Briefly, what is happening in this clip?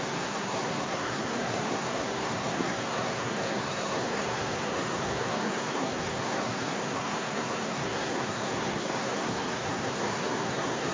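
Mountain creek water rushing over and between boulders, a loud, steady hiss that does not change.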